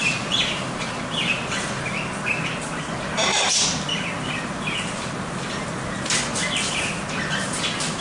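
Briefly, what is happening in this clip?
Captive parrots and other birds calling in a room: scattered short chirps and clicks throughout.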